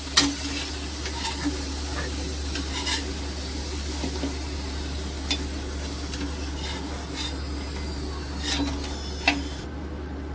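Cornflour-coated potato wedges deep-frying in hot oil in an aluminium kadhai, a steady sizzle, while a perforated metal skimmer stirs and lifts them, clinking against the pan about five times. The sizzle's hiss dies down near the end as the last pieces come out.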